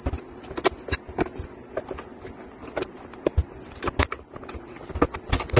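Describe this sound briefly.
Plastic battery pack case of a Ninebot Segway Mini clicking and snapping as its clips are pried apart with pry tools. Light scattered clicks come first.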